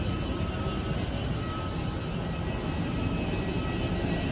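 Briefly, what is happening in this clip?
Steady, loud jet aircraft engine noise on an airport apron: a continuous rush with faint high whining tones over it.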